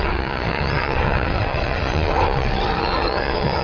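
Battery-powered radio-controlled trucks driving on grass, a faint electric motor whine that rises and falls, over steady wind rumble on the microphone.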